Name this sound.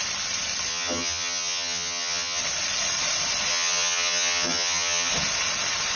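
frying food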